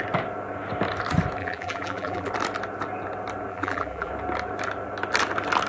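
Light, irregular clicks and plastic crinkles as a cable and small bagged accessories are handled in a cardboard box, coming more thickly in the second half.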